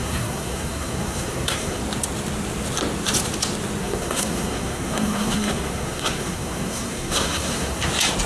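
Scattered small clicks and rubbing as nitrile-gloved hands fit a white sidewall ring and a chrome hubcap onto a toy truck's rubber wheel. The clicks are irregular and faint, with a few sharper ones.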